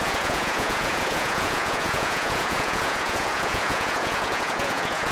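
Audience applauding: a loud, steady, dense crackle of many hands clapping.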